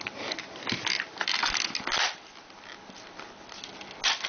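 Sharp plastic clicks and rattles from a spring airsoft pistol being handled and fitted back together after its spring was stretched. The loudest clicks come about two seconds in, then three quick ones near the end.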